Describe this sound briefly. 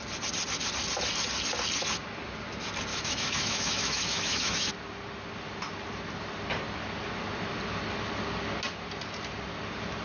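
Daikon radish being grated on a metal grater.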